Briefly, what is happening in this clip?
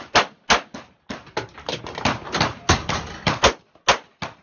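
Quick strings of pistol shots, dozens in all, fired in competition stages, with short pauses between strings and some hits ringing on steel plate targets.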